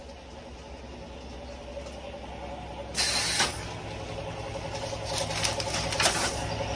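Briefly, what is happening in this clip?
Pneumatic silage and beet-pulp bagging press running with a steady low hum that slowly grows louder.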